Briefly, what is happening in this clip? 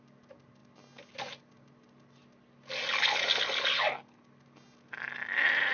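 BlitzWolf BW-CMM2 espresso machine's steam wand hissing.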